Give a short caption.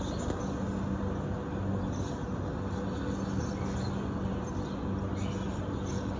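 Steady low urban background hum, the even drone of city traffic and building machinery, with a few faint high bird chirps scattered through it.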